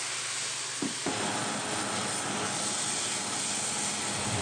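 Sandhill crane breasts searing in a very hot cast-iron skillet: a steady hiss of sizzling fat and juices.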